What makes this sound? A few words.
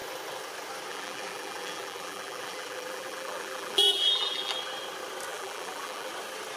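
traffic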